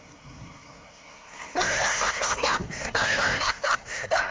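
A steady low background noise, then about one and a half seconds in, loud bursts of people laughing and shrieking close to the microphone.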